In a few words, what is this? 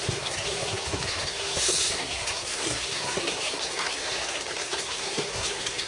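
pond water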